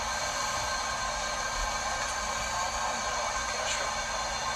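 Steady hum and hiss of machinery, with several fixed high tones held throughout, and a brief low bump about two seconds in.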